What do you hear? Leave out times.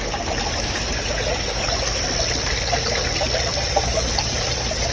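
Small garden water feature trickling steadily over artificial rocks.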